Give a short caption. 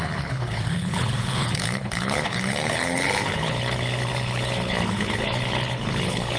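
Compact demolition derby car's engine revving up and falling back again and again as it is driven hard, heard from inside the cab, with a few sharp knocks.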